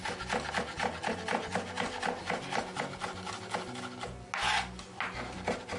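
Chef's knife rapidly mincing garlic on a bamboo cutting board: quick, even blade strikes on the wood, about four a second, with one heavier stroke a little before the end.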